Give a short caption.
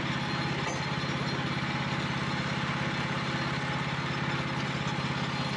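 Norwood LumberMate LM29 portable bandsaw mill's engine running at a steady speed, with a few short knocks and clatters scattered through as the sawhead and log are worked.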